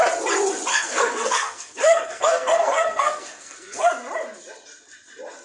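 Dogs barking and yipping: several runs of short, quick barks with brief pauses between.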